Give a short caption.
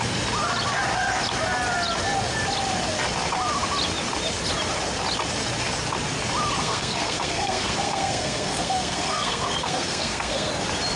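Birds calling in the background with many short repeated notes, mixed with scattered faint sharp clicks.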